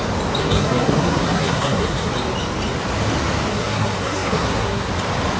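Road traffic passing steadily: a dump truck goes by close at the start, then cars, with engine and tyre noise.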